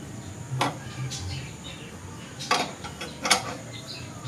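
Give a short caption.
Scissor jack being turned by its hand crank.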